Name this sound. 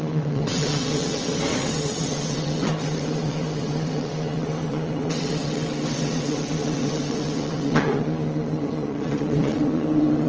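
bus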